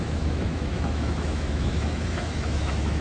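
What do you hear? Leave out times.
Diesel engine of heavy tracked earthmoving machinery running steadily under work, with clanks now and then.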